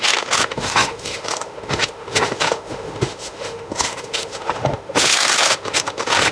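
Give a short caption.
Papers and bags being handled and pulled out of a car's interior: irregular rustling and crinkling with scattered clicks and knocks.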